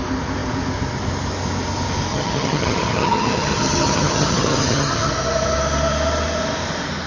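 A delivery van driving past close by, its engine and tyre noise swelling to a peak about four seconds in and fading away near the end.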